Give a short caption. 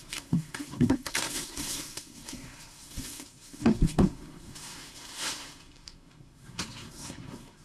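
A cardboard shipping box being handled and opened: scattered knocks and scraping cardboard.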